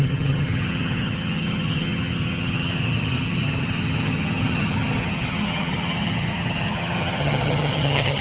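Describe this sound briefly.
Super farm pulling tractor's diesel engine working hard under load down the pulling track.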